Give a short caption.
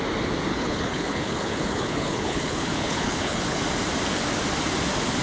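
Water pouring over a dam spillway: a steady, loud rushing.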